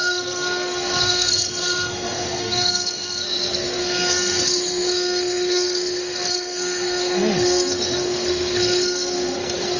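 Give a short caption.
CNC stone-carving router's spindle running with a steady whine while its engraving bit cuts into a white stone slab, over a continuous high, gritty hiss from the cutting.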